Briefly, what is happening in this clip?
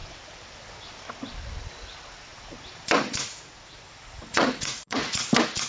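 A tool striking wood in sharp blows, chopping or knocking.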